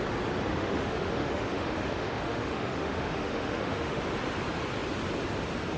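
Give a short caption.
Steady rush of water from a river falling in a series of cascading waterfalls, an even noise with no break.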